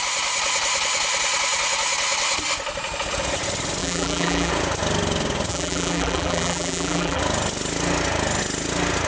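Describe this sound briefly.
Brand-new electric-start petrol generator engine on its first start.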